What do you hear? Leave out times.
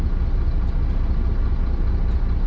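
Chenglong concrete mixer truck's diesel engine running steadily, a low rumble heard from inside the cab.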